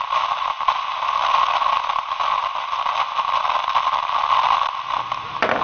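Radio static from a two-way radio receiver: a steady, thin hiss with no low end and a hum-like band in the middle, on a channel where nobody is transmitting after the contact's signal has gone dead. A single sharp click comes just before the end.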